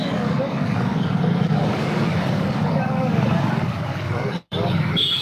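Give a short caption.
Motorbikes running past amid crowd chatter on a busy street.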